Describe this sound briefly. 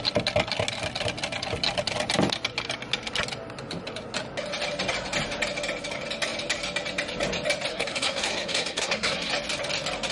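Personal blender's motor running, blending milk and protein powder into a shake.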